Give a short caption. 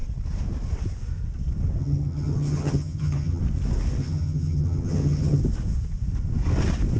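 Wind buffeting an action camera's microphone as a skier descends through powder snow.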